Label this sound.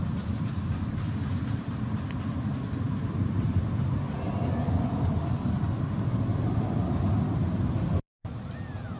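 background noise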